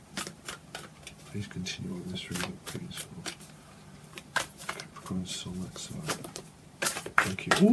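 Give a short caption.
A deck of tarot cards being shuffled by hand: a run of quick, irregular card clicks and slaps, over a faint steady low hum.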